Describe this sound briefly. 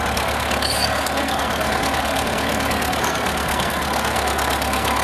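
Caterpillar D7 crawler bulldozer's diesel engine running steadily as the machine is driven and turned on its tracks to test its steering.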